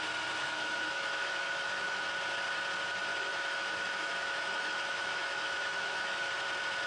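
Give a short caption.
Metal lathe running steadily with its four-jaw chuck spinning, the tool taking a turning cut on the bar. It makes a constant machine whine with a steady high tone.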